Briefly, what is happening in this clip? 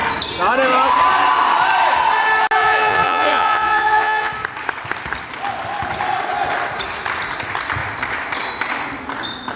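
Basketball game in a sports hall.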